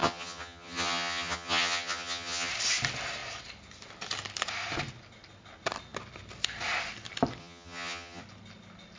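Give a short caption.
Clear plastic packaging bags crinkling and crackling as they are handled and opened, in irregular flurries with sharp clicks and brief lulls.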